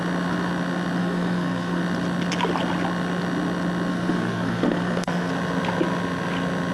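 Steady low hum with even hiss, the background noise of an old home-video tape recording, unchanged across a cut in the picture; a few faint short sounds and a click about four and a half seconds in.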